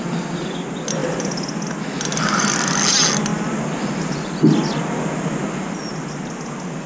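Penn Affinity spinning reel's drag buzzing briefly, about two and a half seconds in, as a hooked carp takes line, with a single knock about four and a half seconds in.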